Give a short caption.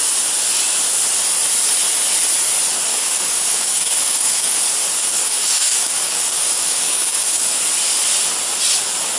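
Steady high hiss of a pressure washer's water jet spraying a plastic lawn chair, swelling briefly a few times as the jet moves. No engine is heard.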